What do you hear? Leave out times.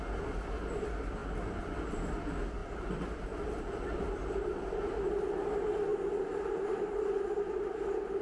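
Metro train running through a tunnel, heard from inside the passenger car: a loud, steady rumble of the wheels on the rails with a drone underneath.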